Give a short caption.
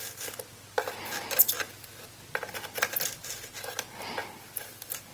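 Light, irregular metallic clicks and scrapes from tweezers and a soldering iron tip working the pins of a surface-mount IC on a circuit board.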